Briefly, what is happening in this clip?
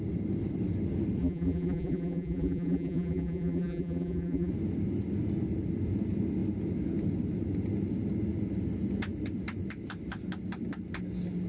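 Jet airliner rolling out on the runway after landing, heard from inside the cabin: a loud, steady, deep rumble from the wheels on the runway and the engines.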